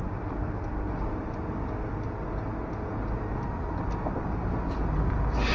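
Steady road noise and engine drone heard from inside a car cruising on a highway, with a short burst of hiss near the end.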